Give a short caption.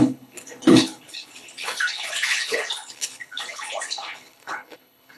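Leftover water sloshing and dripping as it is mopped by hand out of a drained toilet tank, with many small splashes and clicks.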